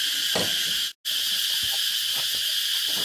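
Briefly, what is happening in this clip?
Steady high-pitched chorus of insects chirring.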